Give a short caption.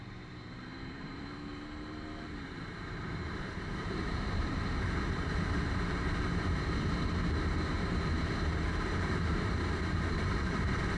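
Lifan KPR150 motorcycle's single-cylinder engine accelerating hard.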